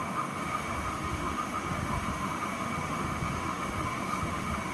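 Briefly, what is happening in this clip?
A steady background hum with a constant high whine over a low rumble, like a motor or fan running.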